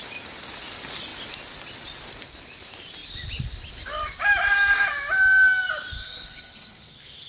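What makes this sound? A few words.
rooster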